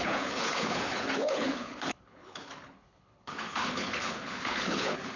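Mini-Z slot cars' small electric motors whirring as the cars run around the slot track, with rattling clatter. The sound drops away abruptly for about a second and a half in the middle, then comes back.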